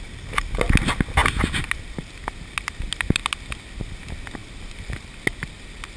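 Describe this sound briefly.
Handling noise of a body-worn action camera moving through the woods.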